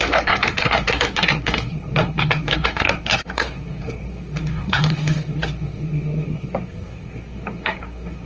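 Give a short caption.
Scattered light clicks, taps and rustles of hands handling things.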